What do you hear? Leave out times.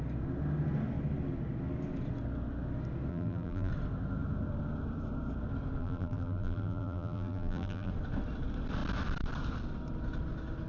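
Mercedes-Benz Citaro city bus's engine idling at a stop.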